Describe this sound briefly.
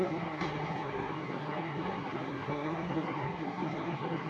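Kitchen range hood fan running steadily, with a couple of faint taps of a wooden spatula in the frying pan.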